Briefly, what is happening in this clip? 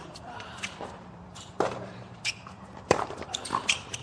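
Tennis point on a hard court.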